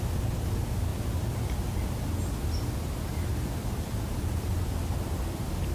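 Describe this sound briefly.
Outdoor ambience at dusk.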